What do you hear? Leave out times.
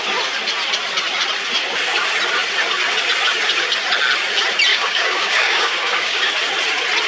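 A nesting colony of large waterbirds: many birds calling at once in a dense, steady din.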